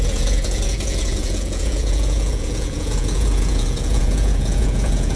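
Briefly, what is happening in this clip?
A Chevrolet 454 big-block V8 is started after a few sharp clicks.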